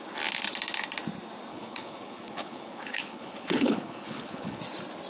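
Small clicks and rattles from hand crafting with a hot glue gun and a metal rhinestone mesh strip on felt. A quick run of clicks comes about half a second in, then scattered single ticks and a soft knock about three and a half seconds in.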